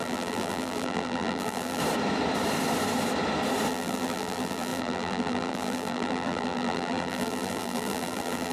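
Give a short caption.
Airbrush spraying acrylic paint at about 25 psi: a hiss of air that starts and stops in short bursts as the trigger is worked.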